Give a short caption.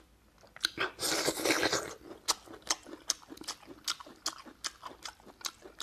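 Close-up eating sounds of a man biting and chewing a peeled bamboo shoot.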